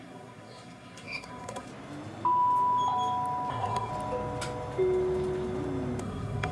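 A chime rings a descending run of about five clear tones, each lower than the last and ringing on under the next, starting about two seconds in. Under it runs the low rumble of the bus engine as the bus moves off, growing from about three and a half seconds in.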